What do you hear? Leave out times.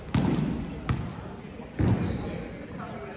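Volleyballs being hit and bouncing on a hardwood gym floor.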